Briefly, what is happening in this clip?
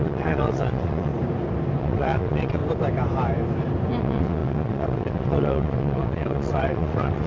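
Kenworth W900L semi truck heard from inside the cab while driving: a steady engine drone with road noise that holds an even level throughout.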